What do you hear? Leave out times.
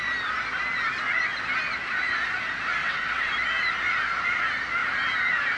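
A flock of gulls calling continuously, many overlapping cries at once.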